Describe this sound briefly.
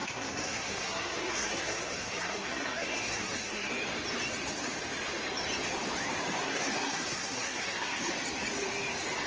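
Canadian National freight train rolling past at close range, with steel wheels clacking over rail joints and squealing on the rails.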